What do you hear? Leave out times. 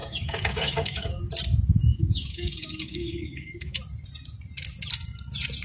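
Irregular metallic clicks and clinks of hand and tool work inside the opened crankcase of a Kubota ER100 diesel engine.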